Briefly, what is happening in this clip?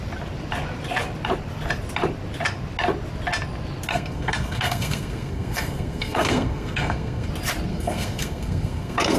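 Scattered light clicks and knocks at an irregular pace.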